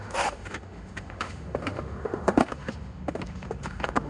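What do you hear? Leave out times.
Skateboards on concrete: urethane wheels rolling with a steady low rumble, broken by a dozen or so sharp clacks of boards striking the ground.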